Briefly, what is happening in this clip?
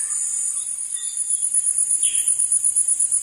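A steady, high-pitched insect drone pulsing rapidly.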